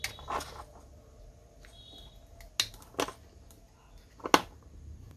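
Plastic clicks and snaps of a split-core clamp current sensor (YHDC SCT-013) being opened and latched shut by hand: several separate sharp clicks, the sharpest about three-quarters of the way through.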